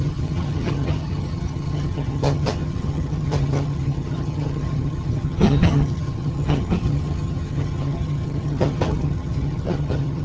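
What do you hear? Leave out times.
Tokyu Setagaya Line 300 series light-rail car running on its line, heard from inside.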